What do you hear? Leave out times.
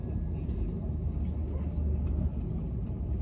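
Steady low rumble of a passenger train heard from inside the carriage as it runs along the track.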